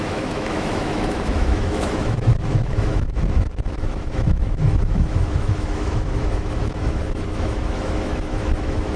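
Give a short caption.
Outdoor ambience of a low, uneven rumble and a faint steady hum.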